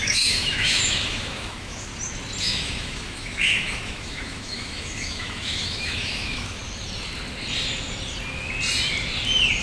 Soundscapes > Urban
Recorded with an Oppo A9 mobile phone between 7:20 and 7:30 a.m. in Piazza Margherita in Castelbuono (PA) on 21 March 2025. The chirping of swallows can be heard. The cries of blackbirds, pigeons and other birds. A few cars pass through the square. The chatter of passers-by can be heard in the distance. In the centre of the square is a fountain, its gushing can be heard.